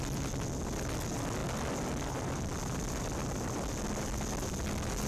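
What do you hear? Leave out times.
Yuneec Typhoon Q500+ quadcopter drone's motors and propellers running, a steady whir as it flies low and comes down toward the pavement to land.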